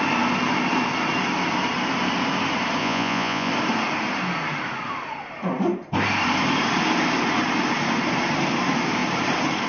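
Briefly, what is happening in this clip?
Electric food processor running in two long runs, with a short break between them, chopping garlic, lemon pieces and spices into a marinade. Each time it is switched off, the motor winds down with a falling whine.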